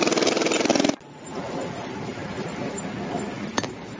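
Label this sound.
toy motor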